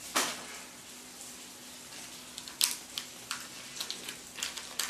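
Small plastic toy pieces from a Kinder Joy capsule clicking and tapping as they are handled, one click about half a second in, then a quick run of clicks in the second half, over a faint steady hum.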